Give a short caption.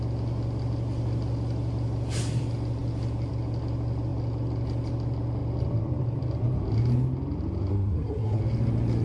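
Cummins ISL9 diesel engine of a 2011 New Flyer Xcelsior XD40 city bus running with a steady low drone.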